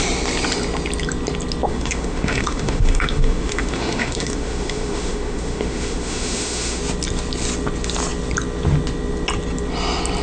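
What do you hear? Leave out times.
Close-miked chewing and wet mouth sounds of a person eating creamy fettuccine noodles, with scattered sharp clicks of a metal fork against a glass baking dish. A low steady hum runs underneath.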